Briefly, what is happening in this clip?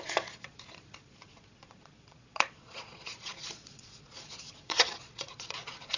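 Small scissors cutting around a stamped flower image in paper: runs of quick crisp snips, with pauses as the paper is turned, and the light rustle of the sheet being handled.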